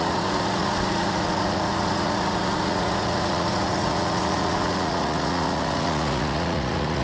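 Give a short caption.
Powered parachute's engine and propeller running steadily in flight, loud and close.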